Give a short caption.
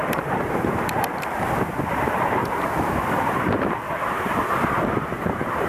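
F-16 fighter jet's single turbofan engine during a display pass: loud, rough, continuous jet noise with a few sharp crackles.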